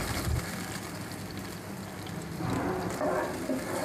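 Masala gravy of fried tomato, ginger and chilli paste with water just added, sizzling faintly in a pan while a wooden spatula stirs it.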